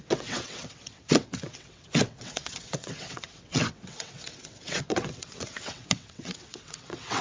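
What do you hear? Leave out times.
White fluffy slime being pressed and kneaded by hand, giving off many quick irregular crackles and snaps as the air pockets in it pop and the surface tears.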